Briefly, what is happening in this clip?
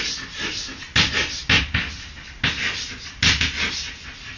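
White chalk scratching and tapping on a chalkboard as words are handwritten, in short irregular groups of strokes with brief pauses between them.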